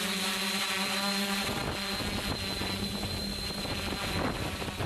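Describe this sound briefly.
Electric motors and propellers of a multirotor camera drone running steadily in flight, a buzzing hum with a faint high whine above it; the pitch swells and dips several times as the motors change speed.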